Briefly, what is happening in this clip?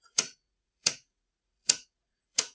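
Front-panel switches on a Unaohm G421E analog oscilloscope clicking as they are operated: five sharp, separate clicks at uneven spacing.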